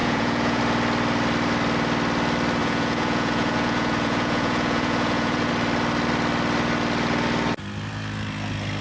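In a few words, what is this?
tractor engine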